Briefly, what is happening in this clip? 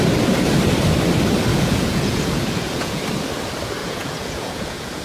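Ocean surf breaking and washing up a dark sand beach.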